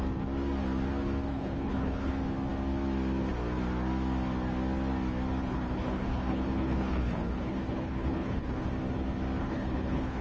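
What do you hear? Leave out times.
Polaris RZR 1000 side-by-side's twin-cylinder engine running hard while driving across sand.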